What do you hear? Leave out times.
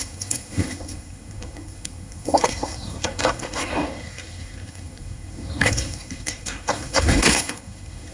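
Birds feeding at a pile of seed on a wooden stump: scattered short pecking taps and clucking sounds.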